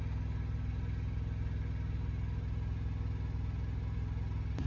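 Steady low hum of an idling diesel engine inside a truck cab; the hum's tone changes abruptly near the end.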